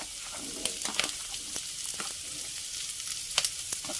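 Onion and garlic sizzling in hot oil in a wok, with a few sharp clicks and scrapes of a metal spatula as chopped bird's eye chillies are pushed into the pan.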